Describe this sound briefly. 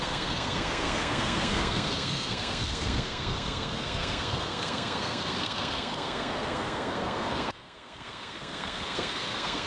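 River whitewater rushing steadily.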